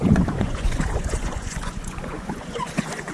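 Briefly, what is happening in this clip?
Kayak paddle blades dipping and splashing through calm water in a steady run of strokes, with water running off the blades.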